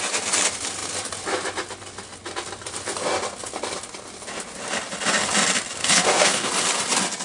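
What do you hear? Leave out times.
Cat scratching and digging in silica crystal cat litter.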